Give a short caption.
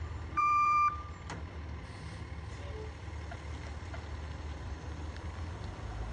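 Roll-off dumpster truck's engine running.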